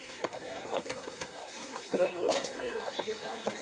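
Heavy cleaver chopping pangas catfish on a wooden stump chopping block: a series of sharp chops, roughly one or two a second, with voices talking in the background.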